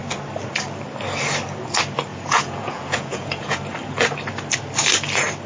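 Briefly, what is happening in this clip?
Close-up chewing and crunching of crisp vegetables such as cucumber and onion-flower stems. A plastic spoon and fork click and scrape on a plate throughout.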